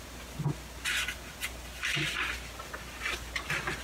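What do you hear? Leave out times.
Loose sheets of paper being handled, lifted and turned over on a tabletop.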